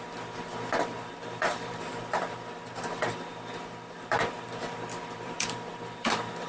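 Clicks of a computer keyboard and mouse while G-code is edited: a dozen or so single, sharp clicks at irregular intervals.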